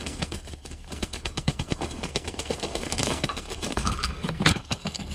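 Footsteps crunching through dry brush, twigs and dead branches, a quick irregular crackle of snapping sticks. A single louder sharp crack stands out about three-quarters of the way through.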